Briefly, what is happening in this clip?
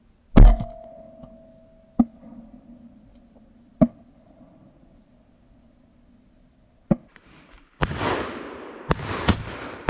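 Shotgun shots at flighting ducks. First a heavy, muffled thump with a ringing tone after it, as picked up by a camera mounted on the gun.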